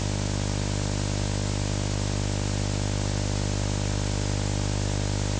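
Steady hiss with a low electrical hum: the noise floor of an old video transfer, with no other sound.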